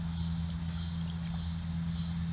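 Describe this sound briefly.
Steady low drone of traffic on the four-lane highway bridge overhead, with a constant high-pitched insect chorus.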